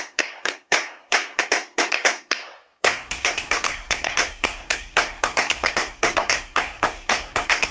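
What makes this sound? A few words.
clapping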